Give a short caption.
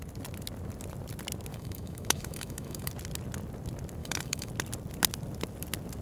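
Wood fire burning in a fireplace: a steady low noise with scattered sharp crackles and pops.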